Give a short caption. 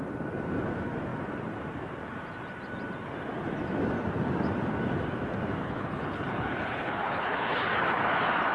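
ATR 42-300 twin turboprop, with Pratt & Whitney PW120 engines, approaching and landing. The engine and propeller noise grows louder as the aircraft comes close.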